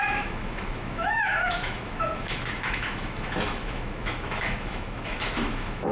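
Baby's short, loud, high-pitched squeal at the start, then a rising-and-falling coo about a second later, with a few light knocks as a plastic colander is handled on the floor.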